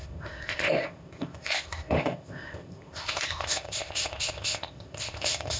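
Finger-pump spray bottle of Distress Oxide ink spritzing onto paper: a series of short, separate hisses, the loudest about two seconds in.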